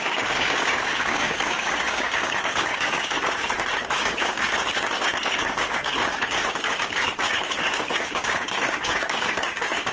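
Audience applauding: loud, dense clapping from many hands that holds steady throughout.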